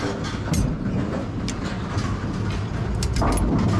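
Steady low machinery rumble in a bowling-center pinsetter area, swelling slightly near the end. A sharp click comes about three-quarters of a second in, and lighter clicks of handling follow.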